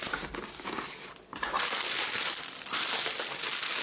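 Plastic bubble wrap crinkling and rustling as it is pulled off a box by hand, faint at first and louder after about a second and a half.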